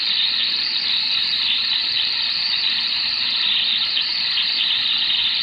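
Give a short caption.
Stryker SR-955 10-meter transceiver's speaker giving out an odd, steady, high-pitched hissing squeal: an unidentified noise drifting down the 11-meter band, which most listeners would take for atmospheric noise.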